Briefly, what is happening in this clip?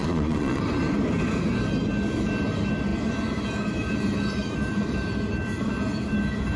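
BNSF double-stack intermodal freight cars rolling past at a grade crossing: a steady, even rumble of steel wheels on the rails, with a thin steady high tone above it.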